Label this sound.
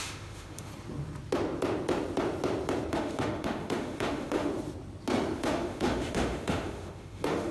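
cheese hammer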